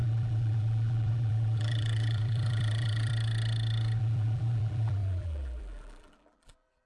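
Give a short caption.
Wood lathe running with an off-centre ash workpiece, with two spells of higher-pitched cutting noise from the gouge.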